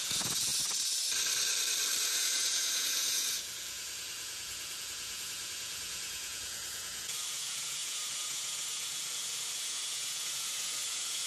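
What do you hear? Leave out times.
Belt grinder running with a steel canister-Damascus blade blank pressed against its abrasive belt, giving a steady grinding hiss as the blade is shaped by stock removal. The level jumps up and down abruptly several times.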